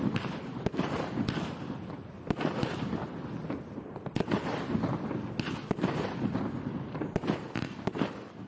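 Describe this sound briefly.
500-gram, 20-shot daytime colour-smoke cake with thunder firing shot after shot.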